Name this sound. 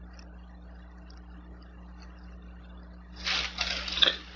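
plastic bag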